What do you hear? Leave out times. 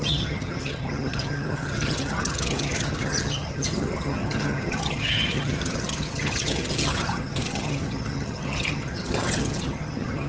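Sparrows bathing in a shallow dish of water, with scattered light splashes and drips from their wings.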